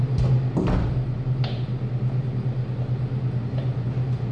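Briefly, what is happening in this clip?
Steady low machine hum from equipment in a butcher's cutting room. A few scattered light clicks and knocks come from knife work as a boning knife trims a beef top sirloin on the cutting board.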